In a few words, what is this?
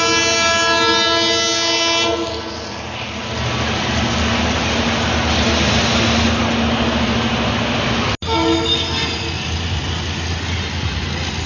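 train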